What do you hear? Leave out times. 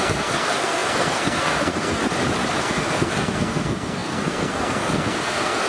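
Steady rush of a rocky stream flowing.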